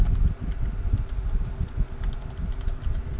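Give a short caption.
A steady low rumble with a thin hum, and faint computer-keyboard key clicks as a terminal command and a password are typed.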